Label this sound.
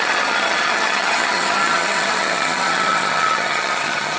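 fan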